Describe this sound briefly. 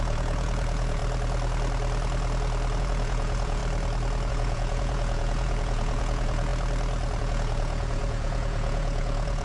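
New Holland T5050 tractor's diesel engine running as the tractor drives along, heard from beside the exhaust stack.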